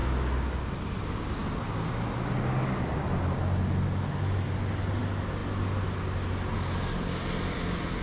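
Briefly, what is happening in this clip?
Street traffic.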